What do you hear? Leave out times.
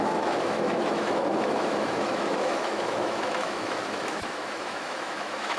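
Rain falling steadily during a thunderstorm.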